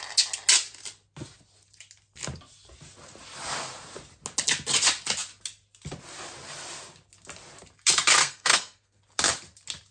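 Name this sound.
packing tape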